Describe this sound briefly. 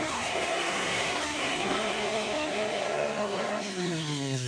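Diesel pickup truck engine held at high revs under full load while dragging a weight sled, its pitch slowly sagging as the sled's weight bears down.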